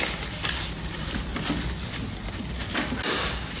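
Plastic sausage pouch and disposable plastic gloves crinkling and rustling as the package is handled on a stainless steel chamber floor, with scattered light ticks and one sharp tap a little after three seconds in.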